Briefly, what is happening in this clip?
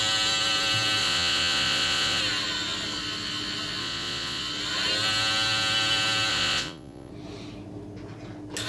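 Small electric motor of a toy washing machine turning its drum with a steady whine.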